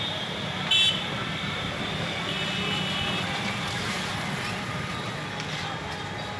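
Street traffic heard from a moving auto-rickshaw: a steady low engine rumble, with vehicle horns tooting briefly about half a second in and again around two and a half seconds in.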